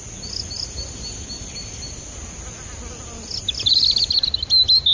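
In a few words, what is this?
insects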